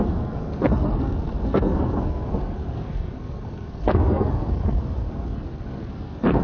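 Artillery fire in a 1944 wartime field recording: four heavy bangs, about a second in, near two seconds, at about four seconds and near the end, each trailing off in a long echo.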